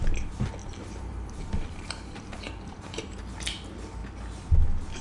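Close-miked chewing of a butter chicken momo: wet mouth clicks and smacks, with a brief low thump near the end.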